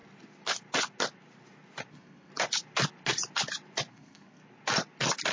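Tarot cards being shuffled by hand: short crisp snaps of the cards, a few spaced out at first, then a quicker run of them from about two and a half seconds in, and more near the end.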